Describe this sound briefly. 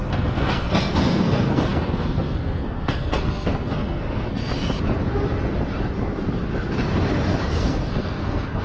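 CN freight train rolling, heard from aboard one of its cars: a steady heavy rumble of wheels on rail, with scattered clanks and knocks.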